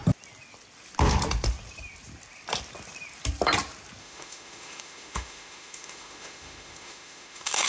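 Axe chopping firewood: several sharp strikes a second or two apart, each with the crack of wood splitting and the clatter of pieces falling.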